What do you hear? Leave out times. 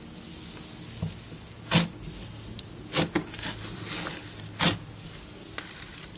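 Cloud butter slime being kneaded, pressed and stretched by hand as pink glitter is worked in.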